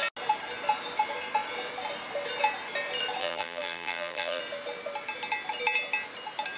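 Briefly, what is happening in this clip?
Many cowbells on grazing cattle clanking and jangling irregularly, several bells overlapping at different pitches. The sound drops out for an instant a few times.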